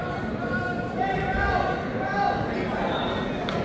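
Indistinct voices of people talking in a large gym, with one sharp knock near the end.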